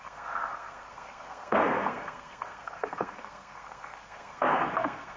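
Axe chopping firewood: two sharp chops about three seconds apart.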